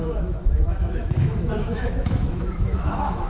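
Players' shouted calls during an indoor small-sided football match, over repeated thuds of running feet and the ball on artificial turf, with a few sharper knocks about a half, one and two seconds in.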